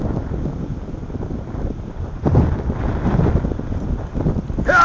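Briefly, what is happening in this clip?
Wind rumbling on the camera microphone while walking outdoors, with scattered knocks of handling.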